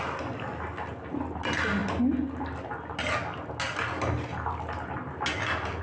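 Steel spatula scraping and clinking against a steel kadhai while stirring Manchurian balls in gravy, about six strokes a second or so apart.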